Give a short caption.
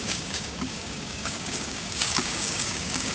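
Outdoor ambience with scattered faint ticks.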